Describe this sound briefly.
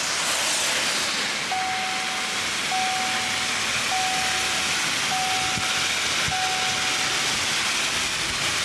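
Hurricane wind gusting and rain hissing in through the open side window of a moving truck, with wet-tyre rush from a passing car.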